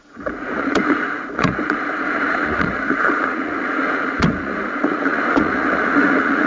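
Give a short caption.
A canoe being hauled through dense marsh plants: a steady rustling as the plants brush along the hull.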